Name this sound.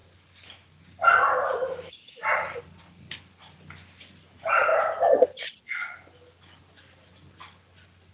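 dog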